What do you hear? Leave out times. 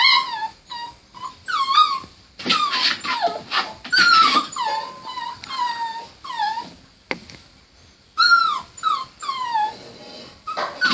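Six-week-old Pomeranian puppy whimpering and yipping: a string of short, high whines that rise and fall, in bursts with brief pauses.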